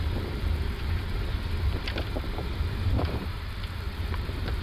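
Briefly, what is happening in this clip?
Flight-deck noise of an Airbus A330-200 taxiing with its engines at idle: a steady low rumble, with a few faint clicks and knocks scattered through it.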